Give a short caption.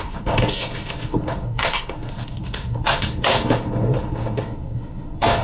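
A 14-15 Upper Deck Premier hockey card box being handled and opened by hand.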